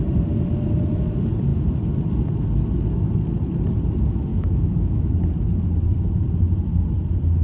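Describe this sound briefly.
Steady low road rumble heard from inside a moving car driving on wet asphalt, with a few faint scattered clicks.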